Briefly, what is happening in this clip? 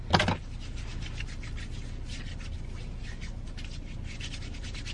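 Hands rubbing hand sanitizer gel together in a steady, dry rubbing.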